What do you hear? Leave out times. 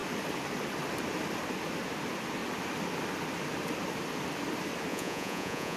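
Steady rush of a rocky river running over its rapids.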